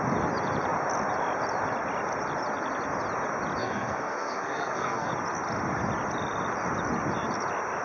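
Steady jet rush of a distant Airbus A319 airliner coming in to land, swelling slightly near the end, with small birds chirping faintly above it.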